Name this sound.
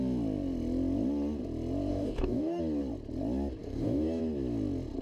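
motorcycle engine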